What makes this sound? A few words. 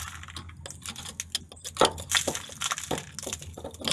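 angle grinder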